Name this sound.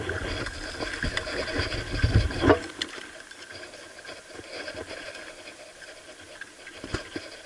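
fishing handling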